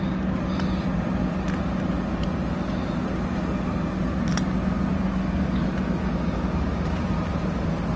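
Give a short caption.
A truck engine running steadily at idle, a low even drone, with a few faint clicks over it.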